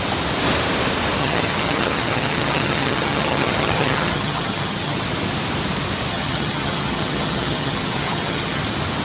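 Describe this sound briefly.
Floodwater pouring over a concrete river weir, a steady rush of falling water.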